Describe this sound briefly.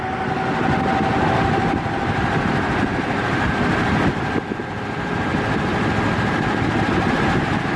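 Mondial Turbo Force 8 eight-blade 150 W electric fan running at its minimum speed: steady rushing air with a faint motor hum, gusting on the microphone close to the grille.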